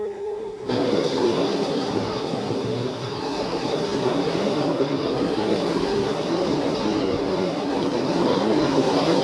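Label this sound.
jet engine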